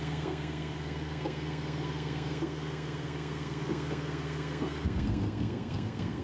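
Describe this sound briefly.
Farm tractor's diesel engine running at a steady note.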